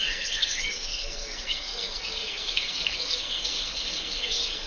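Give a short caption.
A chorus of many birds: dense high chirps and trills throughout.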